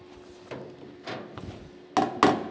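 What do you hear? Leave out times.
Hammer striking the steel replacement gutter section on a 1970 Holden HG ute roof, working it into line with the roof. A few separate taps come first.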